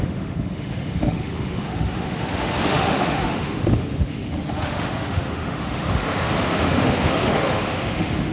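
Small waves washing in over the shallows, swelling twice (about two and a half seconds in and again about five and a half seconds in), over a constant low rumble of wind on the microphone. A single sharp knock about three and a half seconds in.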